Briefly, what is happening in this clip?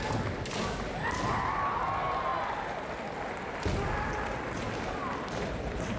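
Kendo fencers' kiai shouts mixed with repeated sharp knocks of bamboo shinai strikes and stamping feet on the wooden floor from bouts in progress.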